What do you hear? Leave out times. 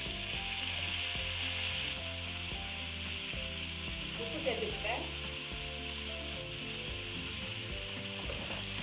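Sliced onions, chillies and curry leaves sizzling in hot oil in a wok while a wooden spatula stirs them.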